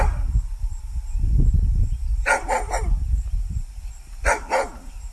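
Dog barking: a single bark, then two quick runs of about three barks each, roughly two seconds apart, over a low rumble.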